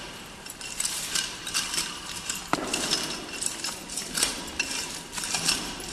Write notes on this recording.
záznam z dílny na FAMU o konstruktivní destrukci. verze 1.